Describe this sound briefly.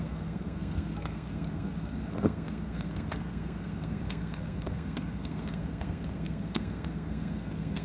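Light steel chain and metal rings of a homemade chain crampon clinking in small, irregular clicks as they are handled and pulled across a boot sole, two clicks louder than the rest, over a steady low hum.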